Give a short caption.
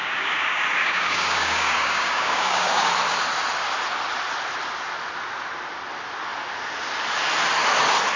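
Boeing 777's jet engines roaring as the airliner rolls out down the runway after touchdown.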